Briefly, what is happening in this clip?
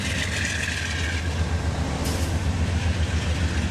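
Norfolk Southern diesel freight locomotives passing at low speed, a steady deep engine drone with the freight cars rolling behind them.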